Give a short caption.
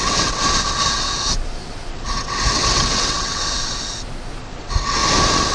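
Makeup brush swept across a microphone in slow strokes.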